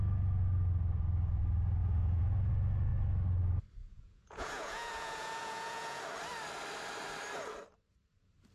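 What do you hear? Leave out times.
A cordless drill runs briefly, boring into a log.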